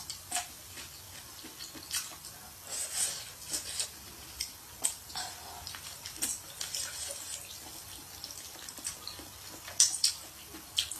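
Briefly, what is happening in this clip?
Close-miked eating of saucy hot pot tofu skin and rice: wet chewing, slurping and mouth smacks, with irregular sharp clicks.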